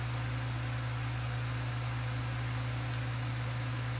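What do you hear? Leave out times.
Steady low hum under a constant even hiss, with no other sound.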